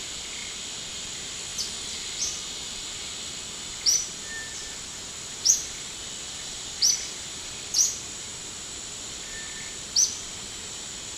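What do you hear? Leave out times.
Forest ambience: a steady high-pitched insect drone.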